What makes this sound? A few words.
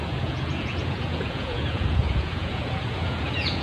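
bird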